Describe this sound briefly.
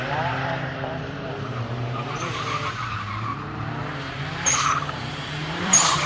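Datsun 240Z's swapped-in SR20DET turbo four-cylinder revving up and down again and again while drifting.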